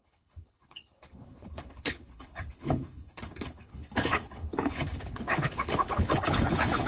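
A few knocks and clicks as a small wooden chicken-coop pop door is unlatched and swung open, then chickens clucking and murmuring in a steadily growing chorus as the hens come out.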